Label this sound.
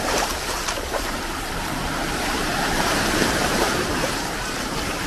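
ocean waves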